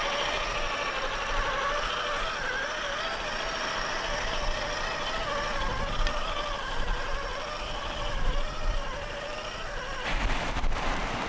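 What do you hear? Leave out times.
Electric whine of an RC rock crawler's HobbyWing XeRun sensored brushless motor and drivetrain, pulling the truck over wet rock, rising and falling in pitch with the throttle.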